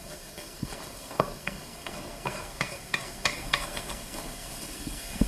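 Thin pancake batter sizzling faintly in a hot nonstick frying pan, with irregular light clicks and taps from the pan and a utensil, and a duller knock near the end.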